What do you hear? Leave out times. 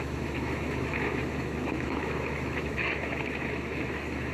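Steady hiss and low hum from a worn 16mm optical soundtrack played through the projector's sound system.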